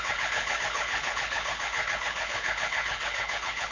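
Electric starter cranking a 1987 BMW K100's four-cylinder engine with the ignition wires disconnected, so it turns over in an even rhythm without firing. The cranking stops right at the end.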